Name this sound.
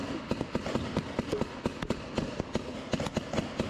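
paintball marker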